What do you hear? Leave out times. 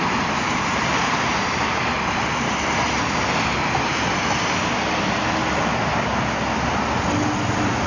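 Steady road traffic noise from a busy expressway: the continuous hiss of tyres with the low hum of car and truck engines, swelling now and then as heavier vehicles pass.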